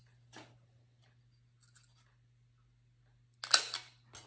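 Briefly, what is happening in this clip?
Sparse clinks and knocks of small hard craft tools and a tray being handled on a worktop.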